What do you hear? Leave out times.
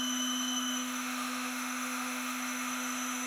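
Makita orbital sander running as a mixer, shaking a plastic cup of viscous zinc oxide–PVP solution taped to its pad: a steady motor hum at constant pitch.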